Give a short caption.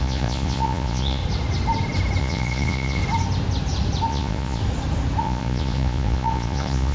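Outdoor animal ambience.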